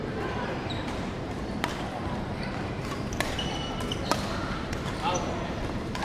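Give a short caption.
Badminton rally: rackets hitting the shuttlecock in sharp irregular cracks, with players' footsteps and shoes on the wooden court floor and players' voices now and then, in a large sports hall.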